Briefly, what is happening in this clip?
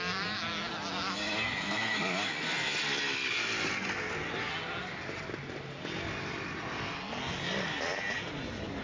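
Motocross bikes racing over a jump one after another, their engines revving hard and easing off, with the pitch sweeping up and down with the throttle.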